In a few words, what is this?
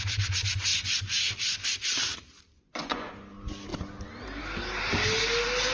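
scrubbing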